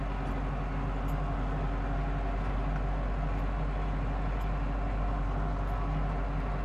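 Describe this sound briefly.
Landini Blizzard 65 tractor's diesel engine running steadily under load, heard from inside the cab as it pulls a smooth roller.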